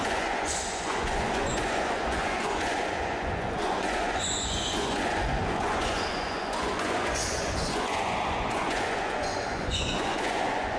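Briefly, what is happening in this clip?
Squash rally: the ball knocks sharply and irregularly off rackets and the court walls, with shoes squeaking briefly on the court floor several times.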